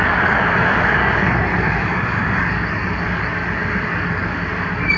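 Ambulance engine running as the vehicle rolls slowly out of the station, with a brief high squeak about five seconds in.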